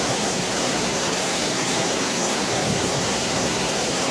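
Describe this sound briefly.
Waterfall: steady rushing of falling water.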